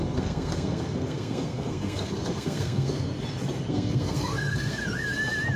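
South Western Railway Class 455 electric multiple unit running along curved track, its wheels making a steady rumble on the rails. A brief high, wavering squeal comes in about four and a half seconds in and lasts a little over a second.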